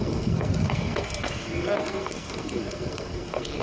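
Footballs being kicked on a grass pitch: several sharp knocks in the first two seconds and two more near the end, with men's voices calling in the background.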